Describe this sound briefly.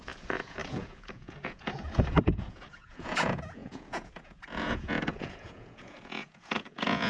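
Irregular knocks, thuds and rustling of objects being handled.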